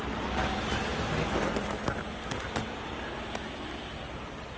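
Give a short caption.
Motor vehicles running close by, an engine rumble with road and traffic noise and a few sharp clicks.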